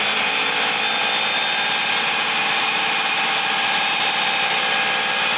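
Countertop blender running steadily on its blend setting, puréeing steamed cauliflower with butter and cream cheese into a thick mash. A loud, even motor whir with a constant whine.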